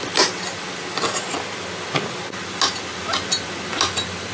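Kitchen knife cutting king oyster mushroom into chunks on a wooden cutting board: about eight sharp knocks of the blade striking the board, unevenly spaced. The loudest come about half a second in and just before the end.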